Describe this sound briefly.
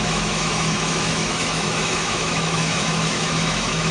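Electric home coffee roaster running mid-roast: a steady motor-and-fan hum with an even hiss, and no cracking yet as the beans go through the Maillard stage.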